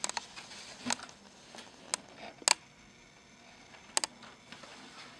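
Cardboard box and its plastic parts tray being handled as the lid comes off: several short, sharp clicks and taps spread over a few seconds, the loudest a little before the middle.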